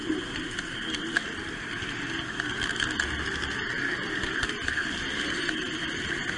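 Model train running along the layout, heard from a camera riding on it: a steady whir of motor and wheels rolling on the rails, with a few sharp clicks.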